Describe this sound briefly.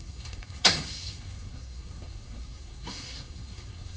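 Short clicks, squeaks and scrapes of metal and plastic as hands work at a Briggs & Stratton lawn mower engine's carburetor and throttle linkage.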